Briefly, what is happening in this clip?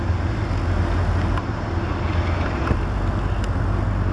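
Diesel engine of a Metro-North GE Genesis P32AC-DM locomotive running with a steady low rumble.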